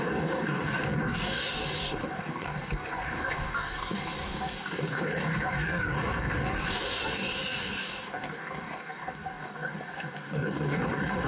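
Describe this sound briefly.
Scuba diver breathing through a regulator underwater.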